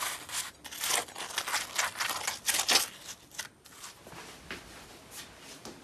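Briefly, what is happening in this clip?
Metal spoon spreading coconut oil over a stack of dry-pan-fried chudu: soft, irregular scraping and crinkling strokes against the crisp flatbread crust, in short bursts.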